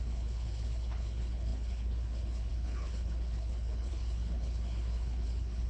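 A steady low hum of background noise, with no other distinct sound.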